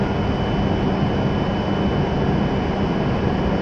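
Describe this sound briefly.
E7-series Shinkansen standing at the platform with its air-conditioning and onboard equipment running.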